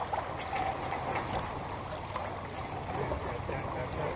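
Steady rush of water along the hull of a sailboat under sail.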